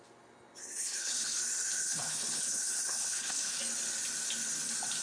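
Kitchen tap turned on about half a second in, then water running steadily into the sink, with a few faint clinks.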